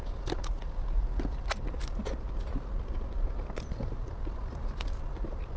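Close-miked eating of soft mousse cake: wet mouth and chewing smacks and a wooden-handled spoon scooping and scraping through the cake, as irregular short clicks over a steady low rumble.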